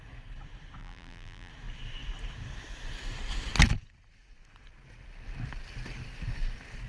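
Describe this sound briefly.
Whitewater rushing and churning around a kayak running the rapids, with paddle strokes splashing. Several sharp knocks stand out, and the sound drops away briefly just after the first one.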